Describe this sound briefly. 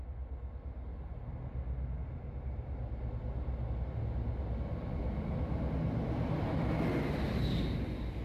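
Freight train passing close by on the track.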